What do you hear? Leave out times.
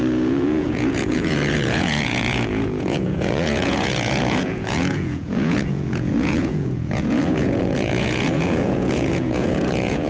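Racing quad's engine revving hard, its pitch climbing and dropping again and again through shifts and corners, heard close up from the rider's helmet camera, with short rough bangs and buffeting along the way.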